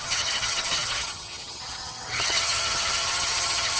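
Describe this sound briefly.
Electric motor and gear train of a scale RC crawler car whining steadily as it drives.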